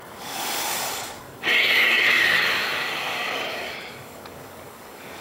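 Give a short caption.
A woman breathing deeply while holding a yoga pose.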